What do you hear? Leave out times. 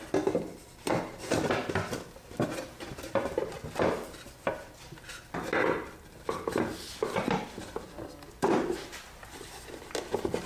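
Wooden drawer-box parts handled and fitted together by hand: irregular light knocks, clacks and scrapes of wood on wood.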